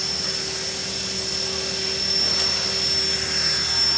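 Blade 400 electric RC helicopter hovering: a steady high whine from its motor and gears over the hum of the spinning rotor.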